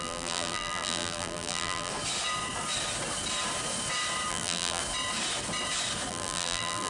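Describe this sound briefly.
Canadian National No. 89 steam locomotive close by, with a steady hiss of escaping steam.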